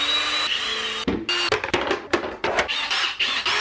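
Cordless drill driving screws into the panels of a flat-pack shelf: a steady motor whine for about the first second, then a quick series of sharp clicks and knocks.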